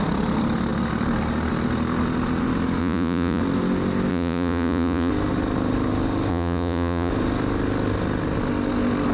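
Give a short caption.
Briggs & Stratton LO206 single-cylinder four-stroke kart engine running at racing speed. Its pitch drops several times and climbs again, the revs falling into corners and rising on the straights.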